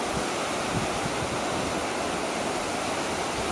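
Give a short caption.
9/11 Memorial reflecting-pool waterfall: water cascading in thin sheets down the pool's walls into the basin, a steady, even rushing.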